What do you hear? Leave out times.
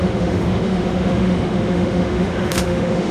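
120 mm high-speed cooling fan in the lid of a bucket ice air cooler, running steadily: a whirring rush of air with a low hum and several steady tones.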